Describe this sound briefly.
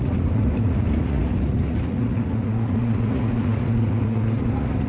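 Coach engine running steadily at speed, heard from the front of the cab.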